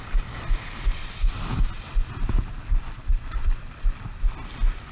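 Footsteps walking on beach sand, heard as dull, regular low thuds about three a second, with a faint hiss of wind or surf behind them.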